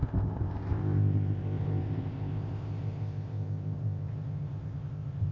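A motor vehicle engine running steadily with a low, even hum that holds one pitch, growing louder about a second in.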